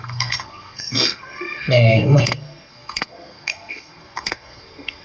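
A few sharp, spaced-out clicks of a computer keyboard and mouse, about four in all, with a short muttered voice about one and a half seconds in.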